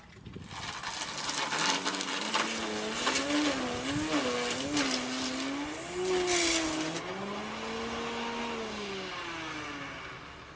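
Corded electric string trimmer running, its motor whine wavering up and down in pitch as the line whips through the grass with a loud hiss. The hiss stops about seven seconds in, and the motor whine then fades away near the end.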